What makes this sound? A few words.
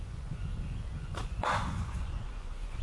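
crossbow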